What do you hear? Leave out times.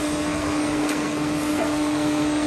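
Hwacheon HMV-1100 vertical milling machine's power table feed running.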